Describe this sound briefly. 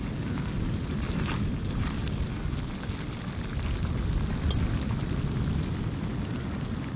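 Steady low rumble of wind buffeting the microphone, with a few faint scattered clicks.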